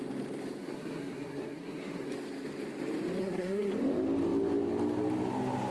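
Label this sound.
boat engine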